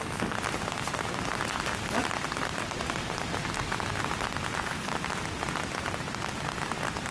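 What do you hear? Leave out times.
Steady rain falling on hard surfaces: a dense stream of small, irregular drop ticks over an even hiss.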